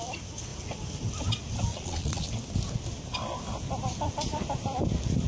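Chickens clucking, with a quick run of short clucks about three seconds in, over a steady low background rumble.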